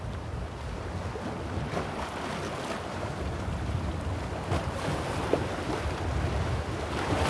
Heraklion Yacht Port, pier leading to the old armory - waves
waves blasting on huge rocks